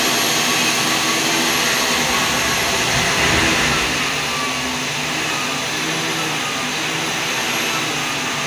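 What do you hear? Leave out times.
Liugong 856H wheel loader's diesel engine running and revving as it works.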